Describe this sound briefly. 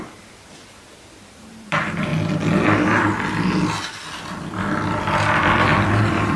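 Chalk dragged across a blackboard in two long strokes.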